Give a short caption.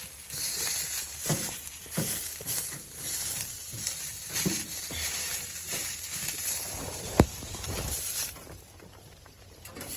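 Close rustling of a rain jacket against the microphone.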